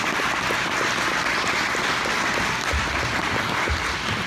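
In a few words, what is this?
audience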